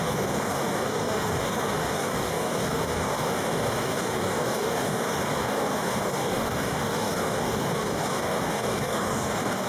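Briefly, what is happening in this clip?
Steady rushing roar of a muddy river in flood pouring through large standing waves and rapids.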